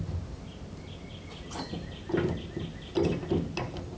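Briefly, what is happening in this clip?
Pipe wrench being worked on the rusted threaded collar of a 1935 Ford's gas filler neck: a handful of sharp metal knocks and clanks from the wrench and its cheater pipe.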